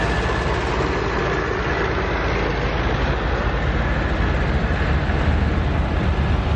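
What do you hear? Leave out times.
Farm tractors pulling hay wagons drive slowly past one after another, their engines running steadily at low speed with a continuous low drone.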